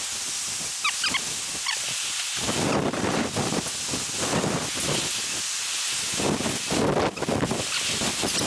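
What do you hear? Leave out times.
Outdoor ambience.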